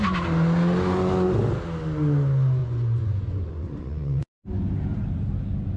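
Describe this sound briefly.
Several cars drive past one after another, their engines revved up and down in repeated rising and falling sweeps.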